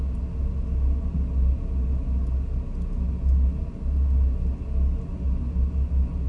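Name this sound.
rumble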